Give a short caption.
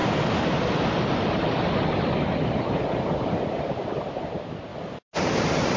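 Victoria Falls on the Zambezi River: the heavy, steady rush of a huge volume of water plunging into the gorge, a thunderous sound.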